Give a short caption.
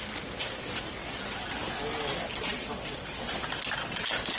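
Outdoor crowd ambience: indistinct chatter from a gathered crowd over a steady hiss, with a few scattered clicks and knocks.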